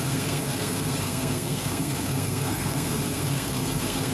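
Clear lacquer coat being sprayed onto a model car wheel: a steady spraying hiss with a low, even hum underneath.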